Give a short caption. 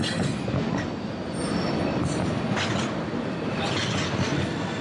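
Freight train of tank cars and boxcars rolling past, steel wheels knocking over the rail joints in an uneven clatter.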